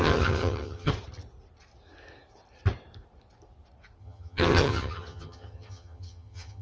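A basketball crashing against the rim and backboard of a portable hoop with a ringing rattle that dies away over about a second, twice, with a couple of sharp thuds of the ball bouncing on asphalt in between.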